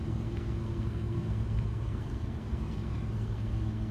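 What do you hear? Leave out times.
Steady low mechanical hum with a few even, unchanging tones, like a motor or machinery running continuously.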